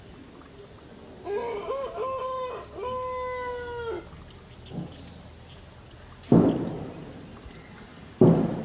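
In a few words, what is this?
monkey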